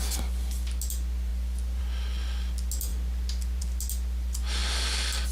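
Scattered light clicks of a computer mouse as a 3D view is dragged around, over a steady low electrical hum.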